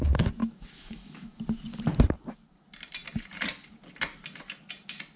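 Light metallic clicking and scraping of screws being threaded by hand into the metal seat-mounting plate of an office chair's tilt mechanism. There is a sharper click about two seconds in, then quicker, lighter clicks through the second half.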